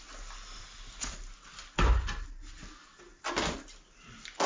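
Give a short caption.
Thumps and knocks as things are handled on a rubble floor.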